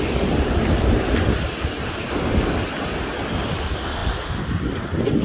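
Shallow surf washing over sand at the water's edge, with wind rumbling on the microphone.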